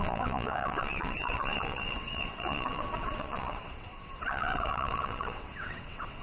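Free-range chickens clucking and calling, with a run of short repeated calls about a second in and another burst of calling about four and a half seconds in, then quieter clucking.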